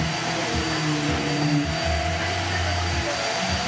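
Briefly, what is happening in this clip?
Bagless upright vacuum cleaner running steadily while it is pushed back and forth over carpet: a constant motor whine over a lower hum that shifts with each push and pull.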